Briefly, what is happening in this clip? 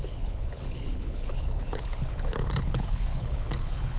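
Wind buffeting the microphone of a camera on a moving bicycle.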